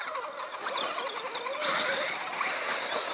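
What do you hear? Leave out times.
Radio-controlled scale trucks driving over coarse gravel, with people talking in the background.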